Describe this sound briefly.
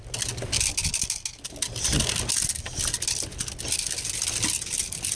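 Feet scuffing and sticks scraping and tapping on a dirt field, with scattered clicks and rattles, from protection-sport helpers making distractions around a heeling dog.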